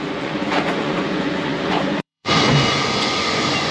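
Steady mechanical hum and rumble, broken by a short silent gap a little over two seconds in.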